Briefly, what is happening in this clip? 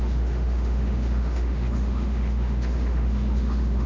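Aquarium running steadily: a low, even hum with faint bubbling and trickling from a stream of air bubbles rising through the water.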